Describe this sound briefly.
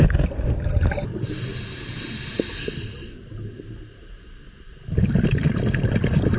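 Scuba diver breathing through a regulator underwater.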